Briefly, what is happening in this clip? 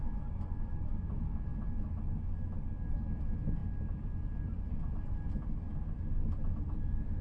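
Steady low rumble of an express passenger train running at speed, heard from inside the coach, with a faint steady high whine over it.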